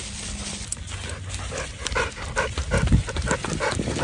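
Bernese mountain dog panting steadily, about three quick breaths a second, with a low thump about three seconds in.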